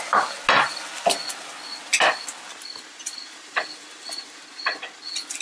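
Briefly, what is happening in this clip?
Metal grill tongs clicking and knocking against the grill grate, the food tray and the food as grilled peppers and sweet-potato fries are turned: a few sharp clicks.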